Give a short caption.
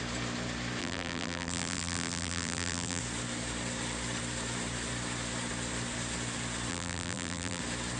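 Chopped corn silage blown up the fill pipe by the silo blower, pouring onto the pile inside the silo: a steady rushing hiss over a steady low mechanical drone.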